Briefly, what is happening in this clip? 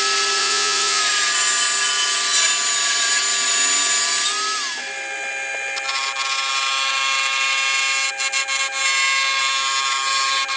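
Benchtop table saw running with a high motor whine and blade hiss while it cuts wood, its pitch dropping and recovering several times as the blade takes load.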